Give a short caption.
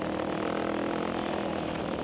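Sport quad's engine running hard under load, heard from on board, with a steady rush of wind noise.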